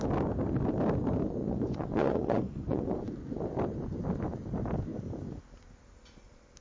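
Wind buffeting the microphone: a loud, gusty rumble that drops away suddenly about five and a half seconds in, leaving only faint outdoor background.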